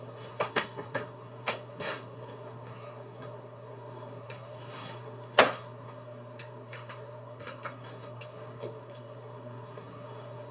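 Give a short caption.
Scattered short knocks, rustles and squishes from shaving-cream pies and their plates being handled.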